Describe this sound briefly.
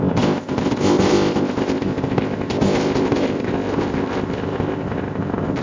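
Large fireworks display: a dense, continuous barrage of bangs and crackling.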